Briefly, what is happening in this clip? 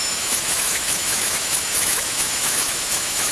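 Shapeoko XXL CNC router cutting Baltic birch plywood: the palm-router spindle's steady high-pitched whine over the rushing noise of the dust-collection suction, running evenly as the bit moves through the pattern.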